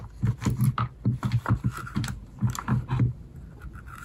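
Irregular small clicks, taps and scrapes of a screwdriver working the terminal screws of a plastic safety block as a mains cable is wired into it, with the rustle of a work glove.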